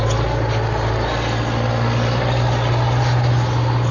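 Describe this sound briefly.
A steady low mechanical hum of a motor running, unchanging throughout.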